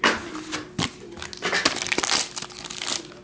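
Plastic wrapping crinkling and tearing as it is pulled off a graded card slab, in a run of short rustles that die down near the end.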